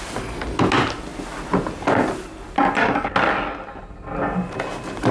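Latches and door of a plastic pet carrier being worked open by hand: several sharp plastic clicks and knocks, a second or so apart.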